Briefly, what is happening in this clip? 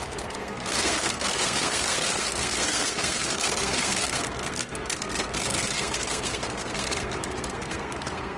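Food going into a stainless steel pot over a steady background hum.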